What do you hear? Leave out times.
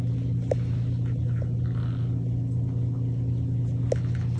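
A steady low hum, with faint scattered rustles and light ticks from a gloved hand working relaxer cream through hair with an applicator brush.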